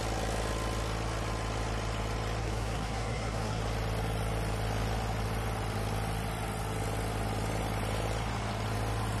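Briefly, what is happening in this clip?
Sonalika DI 47 RX tractor's diesel engine working hard while pulling a fully loaded trolley.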